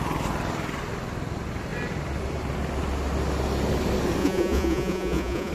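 Road traffic noise: a steady rush of vehicles, swelling as a large truck passes close by about four and a half seconds in, then easing off.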